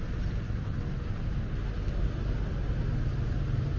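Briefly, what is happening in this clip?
Steady road traffic passing close by: cars, vans and buses running past.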